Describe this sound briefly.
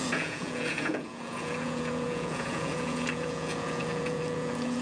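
Caterpillar 335 excavator running steadily, a continuous engine rumble with a whine that wavers slightly in pitch.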